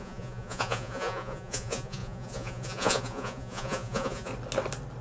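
Plastic snack packaging being handled, crinkling and crackling in irregular bursts.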